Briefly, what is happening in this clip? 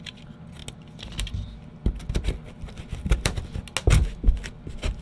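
Irregular scraping, creaking and sharp clicks of rigid extruded-polystyrene foam board being worked by hand as a square plywood block is pushed and fitted into a hole cut in it.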